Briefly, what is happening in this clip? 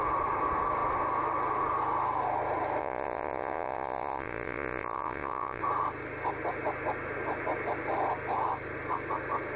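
OH3SHF 10 GHz beacon signal scattered back from rain, heard as receiver audio: a hissing, smeared tone near 1 kHz over radio noise.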